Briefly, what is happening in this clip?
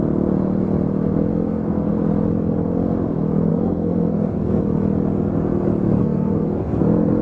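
Dirt bike engine running on a trail ride, its pitch rising and falling again and again as the throttle opens and closes.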